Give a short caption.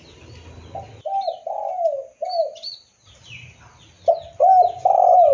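Spotted dove (tekukur) cooing in repeated phrases of several coos each, about eight phrases separated by short pauses. Faint high chirps of small birds run behind it.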